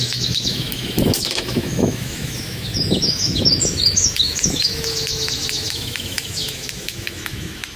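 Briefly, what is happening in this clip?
Hammerstone striking a red quartzite cobble in irregular sharp stone-on-stone knocks, knapping flakes off to shape a chopping tool.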